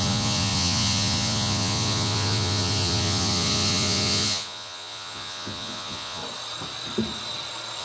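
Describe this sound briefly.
Handheld tile disc cutter with a diamond blade running and cutting out the grout line between wall tiles.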